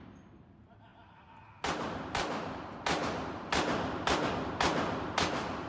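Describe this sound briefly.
Rapid gunfire echoing in an indoor shooting range.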